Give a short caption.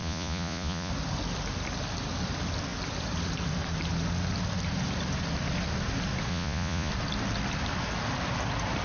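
Hot oil bubbling and sizzling in a stainless steel pot while food deep-fries: a steady hiss with small crackling pops.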